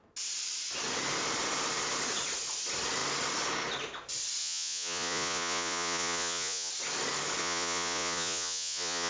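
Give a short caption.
Airless paint sprayer spraying.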